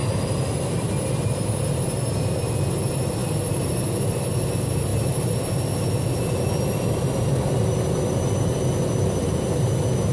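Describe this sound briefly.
Turboprop engine of a crop-spraying plane starting up. A whine rises in pitch as it spools up.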